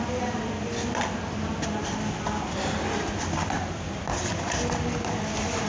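Cardboard medicine box handled, laid down on a cloth and turned over: about half a dozen light taps and clicks, most of them in the second half, over a faint steady hum.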